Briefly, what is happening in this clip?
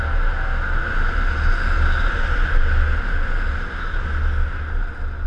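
Peugeot Speedfight 2 two-stroke scooter engine running under way, with low wind rumble on a helmet-mounted camera.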